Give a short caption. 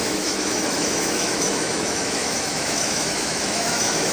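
Continuous loud din of chain-link fence factory machinery running, a steady mechanical clatter with a faint high whine that comes and goes.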